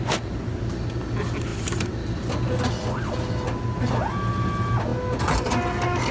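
ATM cash dispenser counting out and presenting banknotes: a sharp click about half a second in, then motors whirring with rising and falling pitch and further clicks, over a steady hum.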